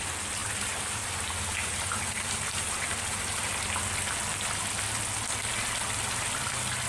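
Chilli paste frying in oil in a wok, a steady soft sizzle scattered with small pops and crackles, at the stage where the oil has begun to separate from the paste. A steady low hum runs underneath.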